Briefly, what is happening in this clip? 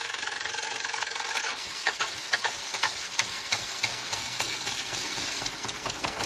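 A T-25 tractor's two-cylinder air-cooled diesel is cold-started in winter after preheating. The starter turns it with a steady whine.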